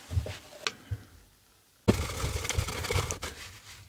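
Gloved hands handling things on a work mat, with a couple of faint clicks. About halfway through comes a scratchy rustle of a tissue wiped against a clear plastic container, lasting a second or so, as isopropyl alcohol takes off a Baystate Blue ink stain.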